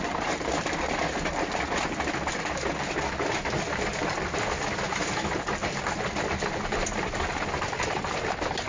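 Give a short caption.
A flock of domestic pigeons cooing, over a constant patter of fine clicks from the birds pecking seed out of plastic feeding bowls.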